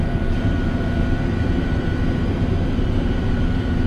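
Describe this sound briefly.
Caterpillar Challenger MT865E rubber-tracked tractor's diesel engine running steadily under load while pulling a disc cultivator. A high whine rides over the drone and shifts in pitch.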